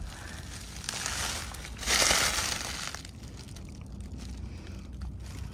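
Rustling, crunching noise in two bursts, each about a second long, the second louder, near the middle.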